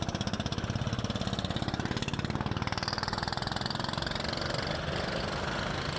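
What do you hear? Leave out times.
Go-kart engines running close by.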